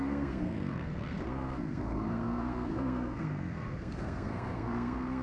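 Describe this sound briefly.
Dirt bike engine racing on a motocross track, its pitch climbing as the throttle opens and dropping back when it shuts off, over and over, with a steady low rumble beneath.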